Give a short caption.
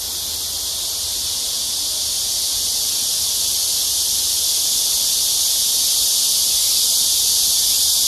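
Chorus of many cicadas buzzing in a dense, steady high-pitched drone.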